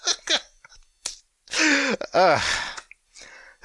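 A man's laughter dying down: three quick bursts of laughter, then a long sigh and a short murmured "uh" about halfway through.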